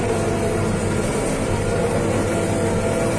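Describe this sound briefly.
Farm tractor's engine running steadily under load while it pulls a small square baler through the straw, heard from inside the cab.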